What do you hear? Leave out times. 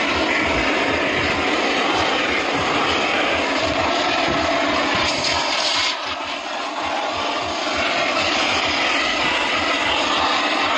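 Coin-operated car wash vacuum running steadily as its hose nozzle sucks dirt from a car's seats and floor carpet.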